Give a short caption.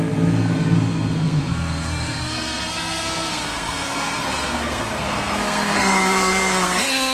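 Traxxas Jato nitro RC truck's small glow-fuel two-stroke engine running hard, its pitch rising and falling again and again as it is throttled up and down.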